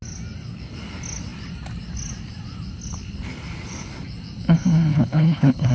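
Insects chirping in a regular pulse about twice a second over a steady high buzz. The sound drops out for a moment just after the start. A low voice comes in about four and a half seconds in.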